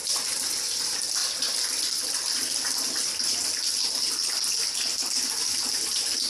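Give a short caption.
Water from a leak splashing steadily into plastic buckets and onto a tiled floor, a constant hiss with small crackling splashes.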